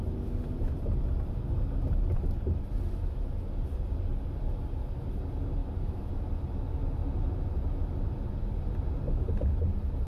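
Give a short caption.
Steady low road and tyre rumble heard inside the cabin of a Chrysler Pacifica Hybrid minivan driving along a city street.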